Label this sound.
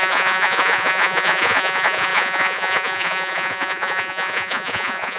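audience applause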